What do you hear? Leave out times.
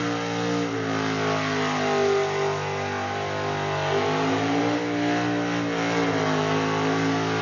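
Modified Ford Capri burnout car's engine held at high revs with its rear tyres spinning, the revs dipping and climbing again over and over, over a hiss of spinning tyres.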